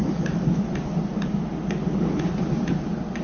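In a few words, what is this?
cat licking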